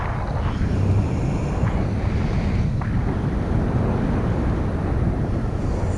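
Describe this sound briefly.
Airflow buffeting the microphone of a paraglider in flight: a steady low rumble of wind noise that swells now and then as the wing turns.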